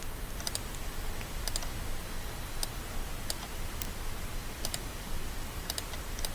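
Computer mouse clicking: a series of faint, irregularly spaced clicks as cells are selected and formatted, some coming in quick pairs.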